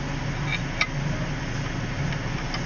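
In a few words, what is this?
metal clinks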